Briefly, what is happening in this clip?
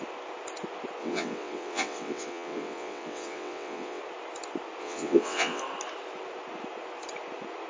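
Computer mouse clicking at irregular intervals, some clicks coming in quick pairs, while sketch elements are selected and dimension constraints placed. A faint steady hiss lies underneath.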